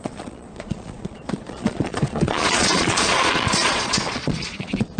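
Hoofbeats of a young quarter horse stallion moving loose on dirt, irregular thuds throughout. They grow louder and denser from about halfway to near the end.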